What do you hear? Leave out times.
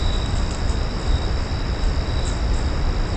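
Crickets trilling steadily in a high, continuous chorus over a low, steady rumble.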